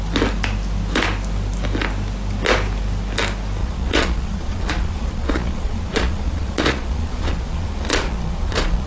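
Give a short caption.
Dry Yampol chalk being bitten and chewed close to the microphone.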